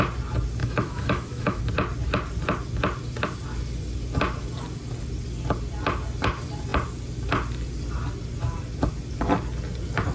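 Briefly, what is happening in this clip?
Chef's knife chopping garlic cloves on a cutting board: sharp knocks of the blade against the board in quick runs of several strokes, with short pauses between runs.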